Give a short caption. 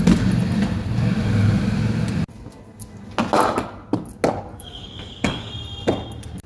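A run of sharp wooden knocks from cricket batting practice with a leather ball.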